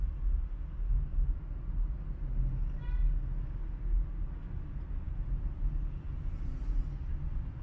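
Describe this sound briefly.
Road and traffic noise from a car driving through city streets: a steady low rumble of engines and tyres.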